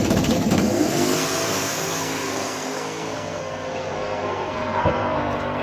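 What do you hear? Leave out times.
Buick Grand National drag car launching and accelerating hard down the strip, its engine revving.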